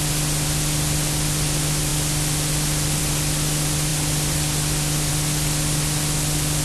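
Steady hiss with a low electrical hum and no other sound: the empty noise floor of a silent film transfer.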